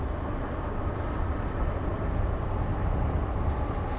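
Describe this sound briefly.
Motorcycle engine running under way with wind noise on the microphone.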